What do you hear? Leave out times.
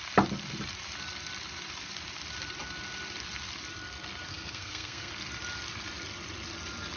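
Chicken drumsticks sizzling steadily in hot oil in an electric skillet, a continuous frying hiss.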